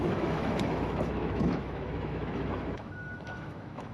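Semi-truck's diesel engine running at idle, with a few knocks as the driver climbs down from the cab; the engine sound drops off about two and a half seconds in, and a short high beep sounds just after.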